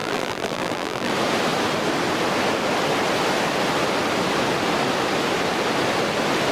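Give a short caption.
Whitewater river rapids rushing steadily, a dense, even noise of churning water with no let-up.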